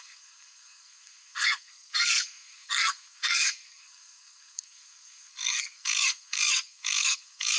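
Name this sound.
parrot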